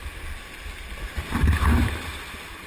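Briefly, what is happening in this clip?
Water rushing down a canyon waterfall chute in a steady hiss.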